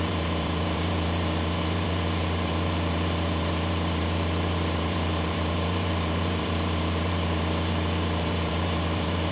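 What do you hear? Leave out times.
Kubota BX23S subcompact tractor's three-cylinder diesel engine running steadily as the tractor pulls a fallen tree out of the pond on a tow rope.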